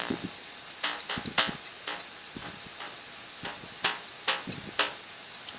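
Metal tongue of a homemade wooden jaw harp being flicked and touched by a finger: about a dozen irregular short clicks, the first with a brief twang.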